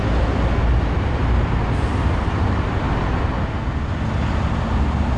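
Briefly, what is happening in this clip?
Steady road traffic on a busy city street, an even rumble and hiss of passing vehicles.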